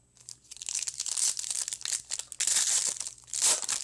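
Trading-card pack wrapper being torn open and crinkled by hand, starting about a second in: a run of irregular crackling and rustling.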